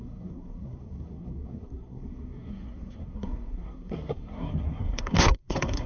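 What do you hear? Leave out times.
Inside a car on a snowy road: a steady low road and engine rumble.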